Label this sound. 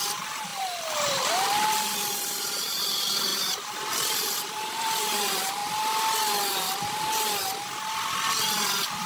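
power tool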